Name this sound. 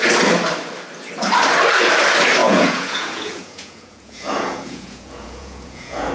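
bathtub water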